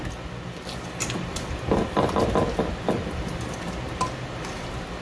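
Ricotta cheese dropped and pressed onto lasagna noodles in a glass baking dish: soft wet squishes in a cluster about one and a half to two and a half seconds in, with a few light clicks and one ringing clink from the stainless steel bowl near the end.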